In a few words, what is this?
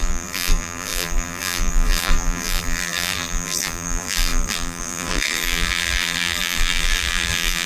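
fishing reel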